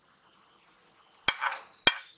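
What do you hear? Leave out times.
Mustard and cumin seeds sizzling faintly in hot oil in a pan.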